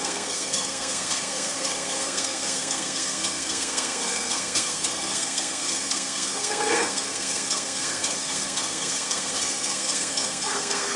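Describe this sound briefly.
Robotic cutting and deburring cell working a metal casting for an industrial vehicle.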